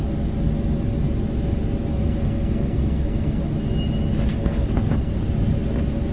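Steady low hum and rumble of a C151 metro train standing at the platform with its doors open, with a few faint clicks about four and a half seconds in.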